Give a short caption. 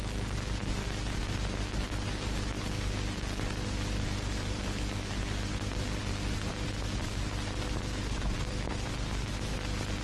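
Steady hiss and low hum of an old film soundtrack, with a few sharp clicks of crackle.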